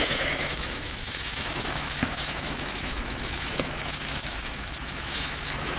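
A bead-covered ball handled and shaken close to the microphone, giving a soft, steady high jingling rattle of many small beads with scattered little clicks.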